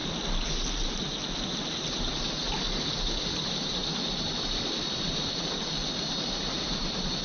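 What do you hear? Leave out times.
Steady rush of river water.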